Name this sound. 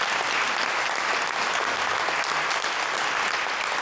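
audience applause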